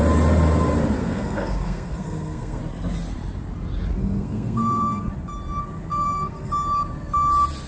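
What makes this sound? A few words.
garbage truck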